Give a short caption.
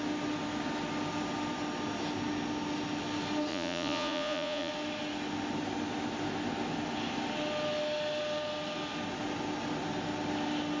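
The 9 kW spindle of a CNC woodworking router running with a steady whine while it cuts grooves in a board, over steady machine noise.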